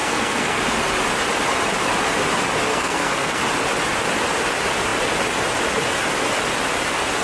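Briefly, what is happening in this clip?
Steady rush of muddy rainwater flowing fast down a lane as runoff from heavy rain.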